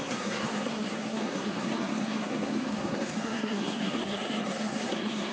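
Steady running noise of a vehicle in motion, heard from inside it, with a constant low hum under an even rushing noise.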